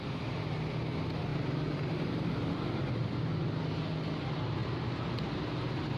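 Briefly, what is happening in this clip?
Steady road traffic noise, with engines running past. Faint light clinks of a spoon and fork on a plate come through now and then.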